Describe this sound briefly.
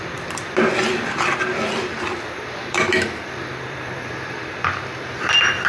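Steel spoon stirring a thick, creamy milk mixture in a stainless steel pot, clinking against the pot's side and rim several times.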